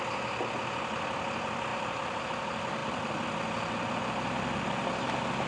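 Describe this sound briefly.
Road traffic: cars and trucks idling and creeping along in a queue.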